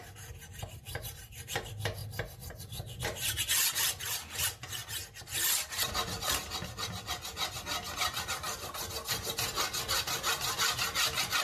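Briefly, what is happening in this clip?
Hand-held abrasive block scrubbed back and forth along a steel sword blade in rapid scratchy strokes, rust and grime being rubbed off the metal.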